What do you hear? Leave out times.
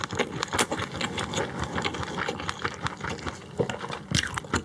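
Close-miked chewing of raw croaker sashimi: a steady run of small wet clicks and crunches.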